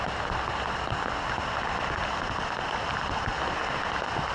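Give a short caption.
Rain falling on a river pool: a steady hiss dotted with many irregular, sharp ticks of single drops landing close by.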